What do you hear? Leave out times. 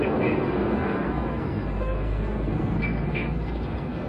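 Steady road traffic noise.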